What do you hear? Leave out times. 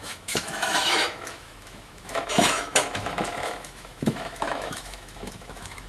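Scattered light clicks and clinks of small hard objects being handled.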